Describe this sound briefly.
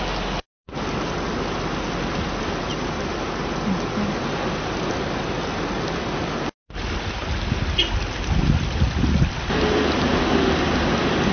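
Heavy rain and muddy floodwater rushing down a rocky wadi, a steady noisy hiss.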